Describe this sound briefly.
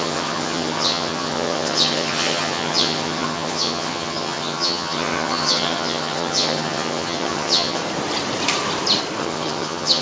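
Outdoor background with small birds chirping.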